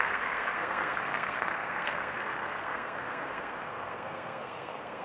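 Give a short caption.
Road traffic noise.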